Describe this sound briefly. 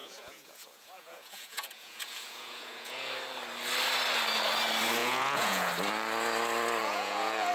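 Rally cars on a snowy special stage driving past one after another, engines revving up and down through the gears.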